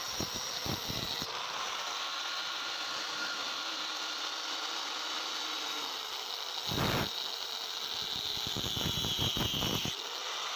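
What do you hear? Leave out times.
A power tool working steel, running steadily with a strong high-pitched noise.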